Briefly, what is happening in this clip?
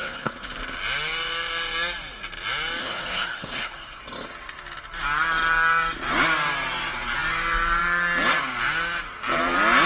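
Suzuki enduro dirt bike engine being ridden hard, revving up and falling back again and again.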